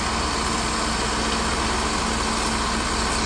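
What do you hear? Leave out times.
Engine of track-maintenance machinery running steadily with an even hum.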